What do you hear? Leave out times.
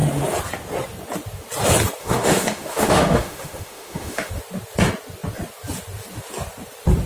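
Cardboard box and plastic packaging being handled and opened, with faint rustling and crinkling broken by a few sharp clicks.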